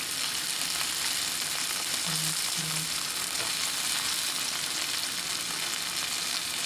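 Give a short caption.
Yardlong beans and eggplant sautéing in hot oil in a frying pan: a steady sizzle.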